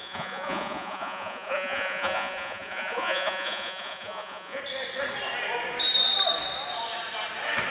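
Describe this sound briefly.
A basketball bouncing on a hardwood court during play, in repeated sharp thuds at an uneven pace.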